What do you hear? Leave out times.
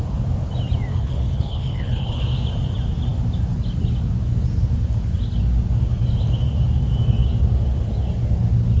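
Natural outdoor ambience.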